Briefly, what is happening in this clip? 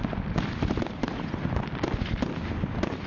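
Many fireworks going off at once: a dense, unbroken barrage of overlapping bangs and crackles.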